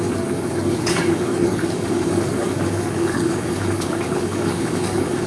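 Tomato curry gravy boiling in a frying pan, a steady bubbling, with a couple of faint ticks.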